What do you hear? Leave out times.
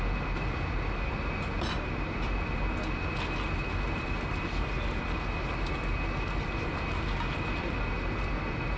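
Steady drone of a commercial kitchen's background machinery with a thin, steady high whine over it. Now and then a light click as chopsticks tap a stainless steel mixing bowl.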